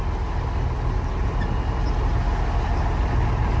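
Heavy truck's diesel engine running steadily under way, a low even drone heard from inside the cab.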